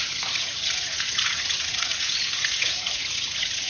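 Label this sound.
stream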